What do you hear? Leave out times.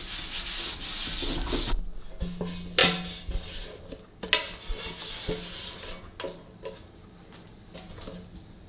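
A damp cloth rubbing and wiping over the plastic surfaces of a Ninja Dual Zone air fryer and its drawer.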